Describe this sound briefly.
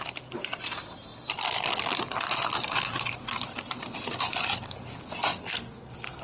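Plastic packaging crinkling and rustling in quick bursts as a beaded necklace set is unwrapped by hand, with small clicks of the jewellery pieces being moved.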